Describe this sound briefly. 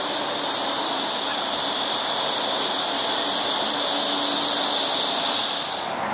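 Chorus of crickets and other insects chirring in the grass as a dense, high-pitched hiss.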